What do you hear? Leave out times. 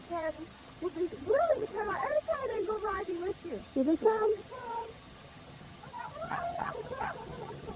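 A team of sled dogs yelping and howling.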